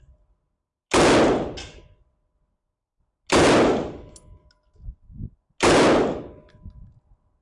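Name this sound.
rifle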